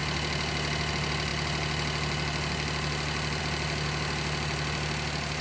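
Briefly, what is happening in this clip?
Daihatsu Mira's three-cylinder petrol engine idling steadily, not yet warmed up, with the radiator cap off so trapped air can bubble out of the freshly refilled cooling system.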